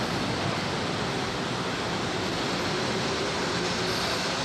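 São Paulo Metro train running along the tracks and pulling away, a steady rumble of wheels on rail.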